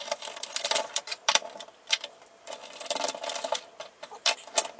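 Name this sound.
switch handling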